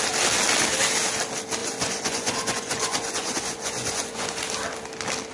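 Clear plastic glove crinkling and rustling as a hand pinches off and shapes pieces of soft chocolate cookie dough, the rustle growing fainter toward the end. A faint steady hum runs underneath.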